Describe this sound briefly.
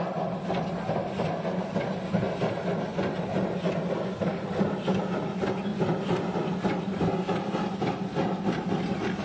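Small steam locomotive running past with a loaded train of sugarcane wagons, its running noise mixed with a steady stream of quick knocks, clanks and rattles from the engine and wagons on the track.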